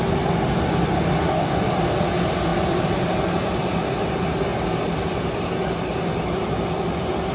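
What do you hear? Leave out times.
Jet engines of an Airbus A320-family airliner running as it taxis and turns on the runway.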